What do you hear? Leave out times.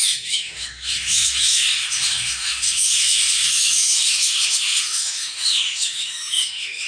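A cage of Gouldian finches, common and lutino, chirping and chattering without a break. Many short calls from several birds overlap in a dense, high-pitched chorus.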